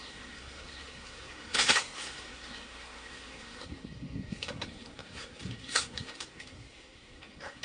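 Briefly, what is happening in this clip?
Bamboo floor slats knocking and clattering in irregular strikes as they are pried up and handled.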